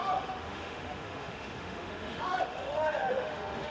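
Players' voices calling out on an outdoor hard football court, mixed with short squeaky chirps from shoes on the court surface, clustered near the start and again in the second half.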